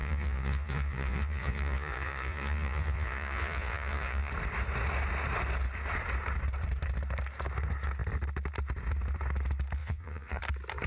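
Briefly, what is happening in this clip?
Skis sliding and scraping over packed snow during a fast downhill run, with heavy wind rumble on a ski-mounted camera's microphone.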